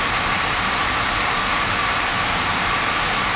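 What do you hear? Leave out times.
Steady, even room background noise with a faint steady whine running under it, and no distinct event.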